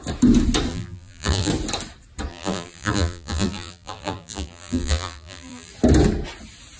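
A puppy pawing and bumping at a glass sliding door from outside, making a series of irregular thuds and rattles of the door in its frame, the loudest about half a second in and again near the end.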